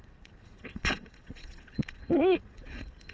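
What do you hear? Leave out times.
Underwater sound heard through a camera housing.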